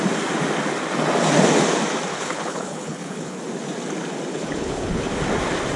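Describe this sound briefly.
Small waves washing up onto a sandy beach at the water's edge.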